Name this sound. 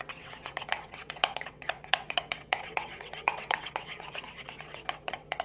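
stirring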